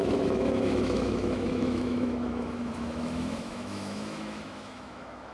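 A road vehicle's engine passing close by at speed. It is loudest as it goes past, its note drops in pitch, and it fades steadily as the vehicle moves away.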